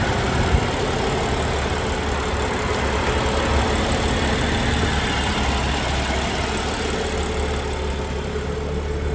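A 2018 BMW M2's turbocharged 3.0-litre inline-six idling steadily, heard close with the hood open.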